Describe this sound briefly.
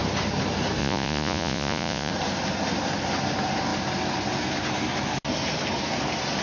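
Belt-driven pulverizer flour mill (atta chakki) running steadily while grinding grain into flour.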